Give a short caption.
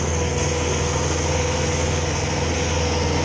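Hawker Sea Fury T20's radial piston engine running steadily in flight, heard from inside the cockpit as an even, unchanging drone with a constant high hiss of airflow over it.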